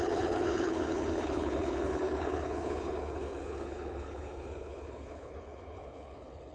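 Helicopter flying low past and away, its rotor beat and engine sound fading steadily over several seconds.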